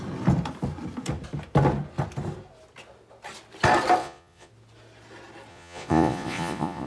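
Footsteps and a paper grocery bag rustling while it is carried, with scattered knocks and one loud thump about three and a half seconds in.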